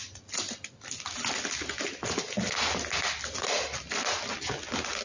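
Clear plastic film crinkling and rustling in irregular strokes as hands pull it across a cardboard box and press it down over a foam strip.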